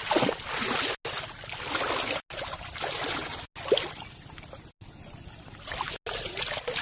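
Water sloshing and splashing as a person wades chest-deep through a river, in uneven swells.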